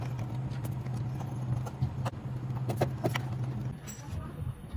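Sharp clicks and taps of a screwdriver working screws on a ceiling fan's metal motor housing, over a steady low hum that stops about four seconds in.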